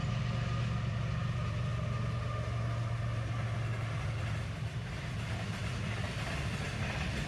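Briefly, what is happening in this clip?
Passenger train passing.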